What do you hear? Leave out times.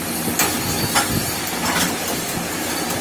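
Metal hand tools clinking and scraping against a cast-iron excavator hydraulic control valve block as its bolts are worked with a hex key, in sharp irregular knocks. A steady low mechanical hum runs under them.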